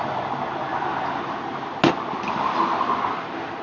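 Steady low room noise with one sharp click about two seconds in.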